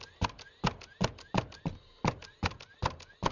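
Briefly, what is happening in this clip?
DeWalt DCN45RND 20V cordless coil nailer shooting nails in bump mode, trigger held.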